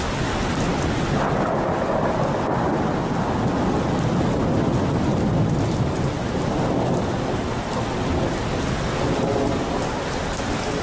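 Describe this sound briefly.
Heavy, steady downpour with rolling thunder that swells and fades in several long rumbles.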